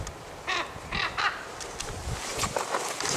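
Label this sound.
corvid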